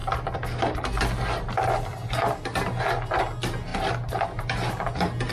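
Two wooden spatulas scraping and knocking against a nonstick frying pan as they toss fried tofu cubes in a creamy mayonnaise sauce. The clatter is irregular, several knocks a second.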